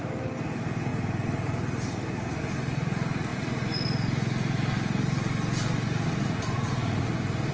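Low engine rumble of a motor vehicle passing at a distance, growing louder toward the middle and easing off slightly near the end.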